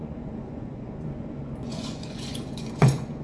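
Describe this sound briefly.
Ice cubes clinking in a glass of iced water as it is drunk from.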